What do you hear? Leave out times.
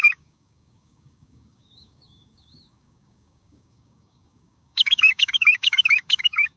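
Wild bulbul singing.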